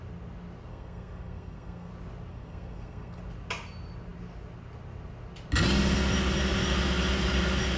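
FPV quadcopter's brushless motors kicking in abruptly about five and a half seconds in and then spinning at a steady idle whine, after a faint low hum and a couple of short clicks.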